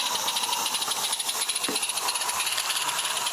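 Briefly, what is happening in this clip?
Small live-steam garden railway locomotive running as it approaches: a steady hiss of steam with fast, even exhaust beats.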